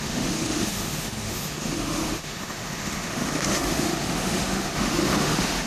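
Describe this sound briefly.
Domestic cat purring as it is stroked on the head.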